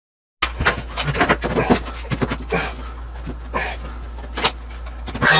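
Clicks and knocks of a shiplap board being handled and pressed into place overhead. About five seconds in, a DeWalt cordless brad nailer fires into the ceiling board with a sharp snap followed by about a second of motor whirring, and fires again right at the end.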